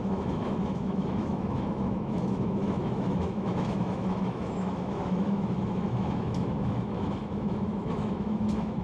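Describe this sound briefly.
San Francisco cable car running on its rails, with a steady rumble and clatter of the wheels and the cable running in the slot, settling into a low hum.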